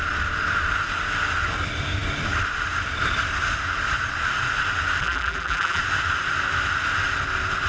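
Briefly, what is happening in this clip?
A sport motorcycle running at highway speed, its engine drone half buried under steady wind rush buffeting the camera's microphone.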